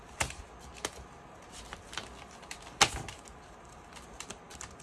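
Hands handling a thick, stuffed book of cash envelopes while stretching an elastic band around it to hold it shut: a few light clicks and taps, the loudest about three seconds in.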